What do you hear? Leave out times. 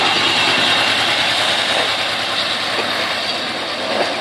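Narrow-gauge train rolling through a rail yard.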